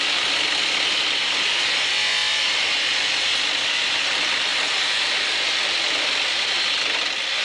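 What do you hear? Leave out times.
Handheld abrasive grinder cutting into metal and throwing sparks.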